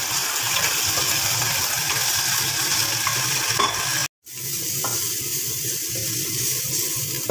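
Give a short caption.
Sliced pork frying in oil in a stone-coated pan: a steady sizzle while it is stirred with a wooden spatula.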